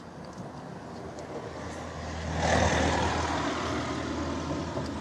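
A motor vehicle passing by with a low engine drone, swelling to its loudest about three seconds in and then slowly fading.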